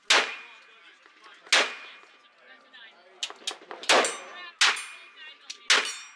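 Short-barrelled stainless revolver fired six times at uneven intervals, each shot a sharp crack that dies away quickly.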